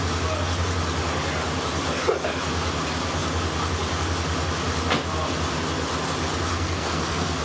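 1985 Corvette's 5.7-litre Tuned Port Injection V8 idling steadily with the air conditioning running, a low steady hum. Two faint clicks, about two and five seconds in.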